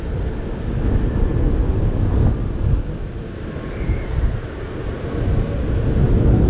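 Wind buffeting an action camera's microphone on a fairground ride that swings and flips its riders, a low rushing rumble that swells and eases as the ride swings round.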